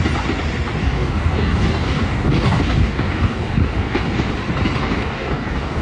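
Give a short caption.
Electric train running slowly through station tracks.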